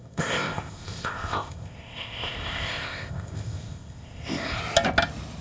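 Rustling handling noise with two sharp clicks about four and a half seconds in.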